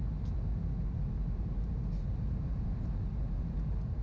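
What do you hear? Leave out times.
Steady cabin noise inside an Airbus A320-211 on approach, heard from a window seat behind the wing: the CFM56 engines and the rush of air over the fuselage make a deep, even rumble with a faint steady hum.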